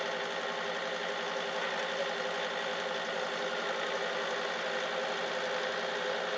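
A military utility vehicle's engine idling steadily, close by, with an even hum and no change in speed.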